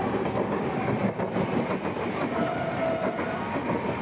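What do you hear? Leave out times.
WAP-7 electric locomotive's horn sounding as it passes.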